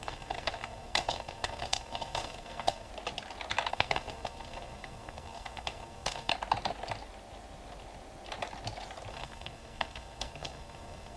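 Typing on a computer keyboard: quick bursts of keystrokes, with a brief pause about two-thirds of the way through.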